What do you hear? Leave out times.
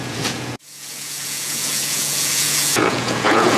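Kitchen food-prep sounds across several cuts: clicks and knocks of handling and cutting food on a wooden board, a salad spinner being worked with a dense rattle, and hissing.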